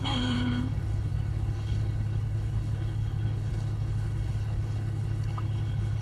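Steady low hum of a car engine idling, heard from inside the car. A short, wavering hummed vocal tone sounds in the first second.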